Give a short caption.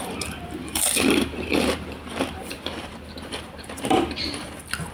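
Crisp pani puri (golgappa) shells crunching as they are bitten, chewed and cracked open. A scatter of sharp crunches.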